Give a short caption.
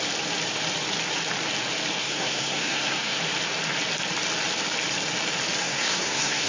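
Water at a rolling boil in a stainless steel pot on a stove: a faint, steady bubbling hiss dotted with small pops.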